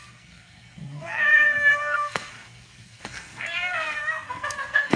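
Domestic cat meowing twice, each call drawn out for about a second, with a fainter held cry near the end.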